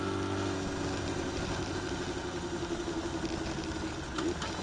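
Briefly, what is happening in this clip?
Motorcycle engine heard while riding: it runs steadily at low revs.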